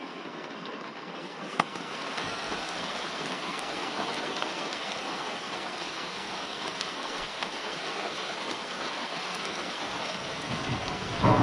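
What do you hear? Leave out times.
Steady hiss of rain.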